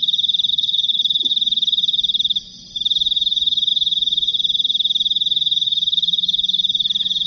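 A calling night animal's continuous, high-pitched rapid trill, with one short break about two and a half seconds in.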